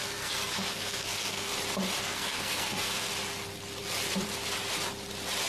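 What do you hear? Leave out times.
Disposable plastic gloves rustling and crinkling as hands knead and squeeze a lump of oily snowy-skin mooncake dough on a glass board, with a few soft knocks of hands on the board.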